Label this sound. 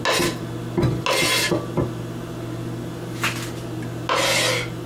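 kitchen sink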